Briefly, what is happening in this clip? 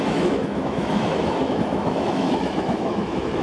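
A Bombardier Traxx E186 electric locomotive sounds one short horn blast.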